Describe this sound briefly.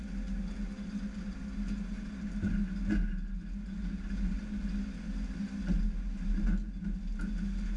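A fishing boat's engine running with a steady low hum, under a constant rush of wind and sea, with occasional sharp knocks.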